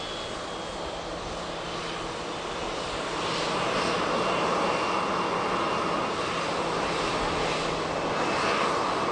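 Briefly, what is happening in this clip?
Boeing C-40C's twin CFM56-7 turbofan jet engines running at taxi power.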